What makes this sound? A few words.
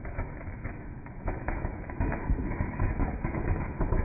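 firework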